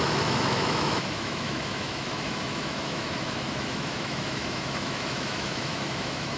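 Fire truck diesel engines running steadily at the fire scene, a continuous low hum and rumble. About a second in, the sound changes abruptly and drops a little in level.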